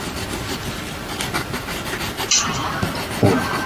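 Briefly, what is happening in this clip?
Pencil scratching and rubbing on paper as a drawing is sketched.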